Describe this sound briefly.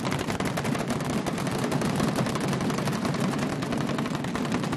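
Many wooden boxes beaten rapidly and without a break by a group of drummers, making a dense, continuous rattling clatter that carries through a reverberant church. This is the Good Friday drumming done in place of church bells while the Blessed Sacrament is carried to the main altar.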